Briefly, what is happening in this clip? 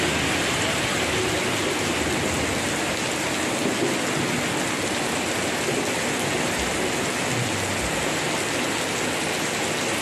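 Heavy rain pouring down steadily, an even, unbroken hiss of downpour.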